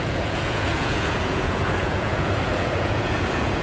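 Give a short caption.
CSX double-stack container freight train rolling past, a steady loud rumble and rattle of wheels on rail.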